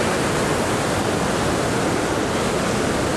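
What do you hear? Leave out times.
Swollen, muddy river in spate rushing and churning over rocks: a loud, steady rush of high flood water, the stream running high because the dam upstream has been opened after heavy rain.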